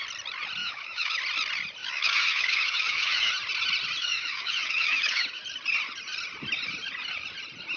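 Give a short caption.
A large flock of elegant terns calling together over their nesting colony.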